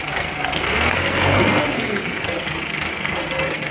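Engine of heavy plant machinery running at idle, a steady rumble that swells for a moment about a second in.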